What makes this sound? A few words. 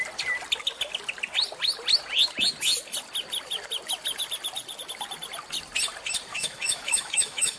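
songbird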